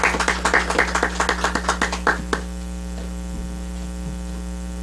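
Hands clapping in quick, uneven applause that stops about two and a half seconds in, leaving a steady electrical mains hum.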